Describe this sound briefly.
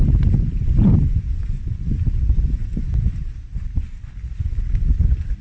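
Wind buffeting an outdoor camera microphone as a loud, uneven low rumble.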